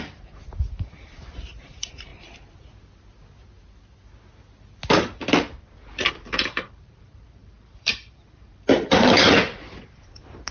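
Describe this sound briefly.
Plastic toy bricks clattering while being handled and put away.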